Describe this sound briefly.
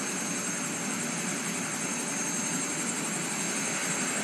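Light turbine helicopter running on the ground with its rotor turning.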